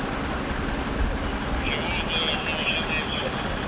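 Outdoor street ambience: a steady low rumble of vehicle engines with distant voices, and a faint high warbling sound for about a second midway.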